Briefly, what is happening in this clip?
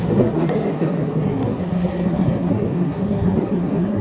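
Running noise of a JR West 225 series electric multiple unit heard from inside the carriage at speed: a steady low rumble of wheels on rail, with a few brief clicks.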